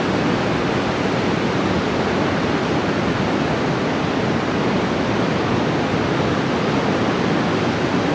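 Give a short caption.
Dam spillway release: a heavy flow of water pouring over the dam and crashing into the pool below, a loud steady rush of falling water.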